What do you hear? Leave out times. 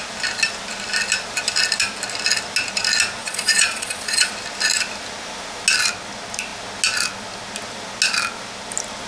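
Metal spoon stirring a thin liquid in a ceramic bowl, clinking and scraping against the bowl's sides in a quick, irregular run of strokes.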